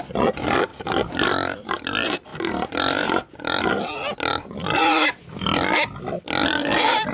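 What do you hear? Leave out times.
Several pigs grunting in short, irregular bursts.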